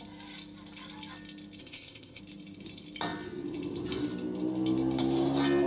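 Metal ladle pressing fried onions and chillies in a wire mesh strainer held over a wok, draining the oil back into the pan. Metal clinks against the strainer and wok, with a ringing strike about two and a half seconds in and a louder one near the end, over a light sizzle of dripping oil.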